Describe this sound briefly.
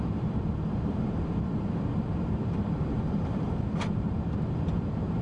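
Airbus A340-600 flight-deck noise while taxiing after landing: a steady low rumble of the idling engines and air conditioning.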